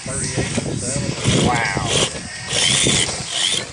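Electric RC rock crawler's motor and gear drive whining in short bursts as it climbs over rocks, with a couple of brief voice fragments.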